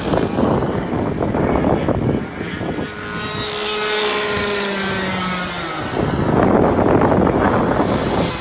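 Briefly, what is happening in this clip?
Racing karts with 100cc two-stroke engines passing close by at speed, one after another, the engine noise swelling and fading with each pass.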